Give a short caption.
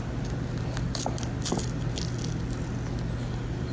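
Baby chewing a baked corn snack (Gerber Lil' Crunchies).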